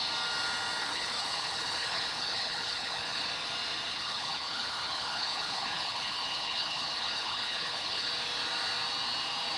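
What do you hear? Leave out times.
Handheld electric heat gun running steadily, its fan blowing with a faint whine.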